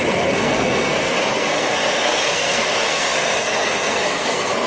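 Kerosene-fuelled turbine engine of an RC model jet running: a loud, steady jet rush with a thin high whine that climbs in pitch over the first couple of seconds and eases slightly near the end.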